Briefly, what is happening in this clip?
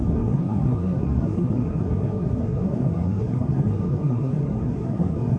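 Jet airliner cabin noise on approach: a steady, even roar of engines and airflow with a constant thin whine above it.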